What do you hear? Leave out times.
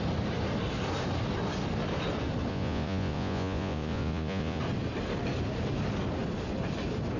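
Freight train of tank cars and autorack cars rolling past: a steady, loud rumble of steel wheels on rail, with wheels clicking over the rail joints.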